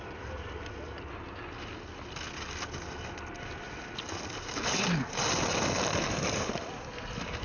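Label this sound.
skis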